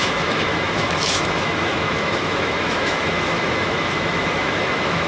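Steady background hiss with a thin, faint high whine, like a fan or air conditioner running, with two brief light rustles about half a second and a second in.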